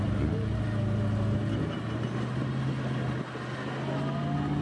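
Off-road 4x4 vehicle's engine running steadily, its note shifting about two seconds in.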